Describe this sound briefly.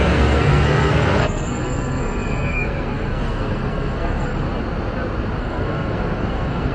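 City street noise.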